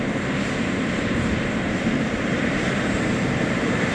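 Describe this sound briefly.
John Deere 9630 4WD tractor's 13.5-litre six-cylinder diesel engine running steadily as it pulls two scrapers, a continuous drone that grows gradually louder as the tractor comes nearer.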